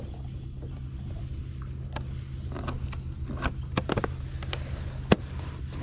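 Clicks and taps of a long plastic box of pre-tied hook rigs being handled and snapped shut, the sharpest click about five seconds in, over a steady low motor hum.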